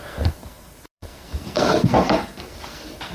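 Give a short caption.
Cardboard toaster box being opened and unpacked by hand.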